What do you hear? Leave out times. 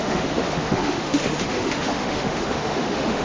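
Steady rushing of a shallow river, with splashing as people wade through it.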